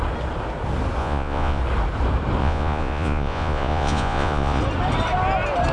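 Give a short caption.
Steady wind rumble on an action camera's microphone as a fat bike rolls over groomed snow.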